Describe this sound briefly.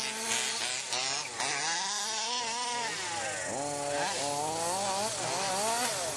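Small two-stroke petrol engines of several 1/5-scale off-road RC buggies racing, their pitch rising and falling over and over as the throttle opens and closes.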